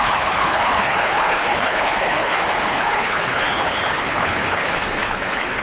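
Large audience applauding, the clapping dying away near the end.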